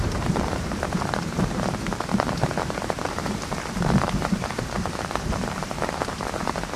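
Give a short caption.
Thunderstorm: steady rain falling, with thunder rumbling.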